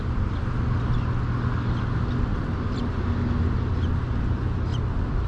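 Steady low outdoor rumble by open water, with a few faint, short high-pitched chirps scattered through it.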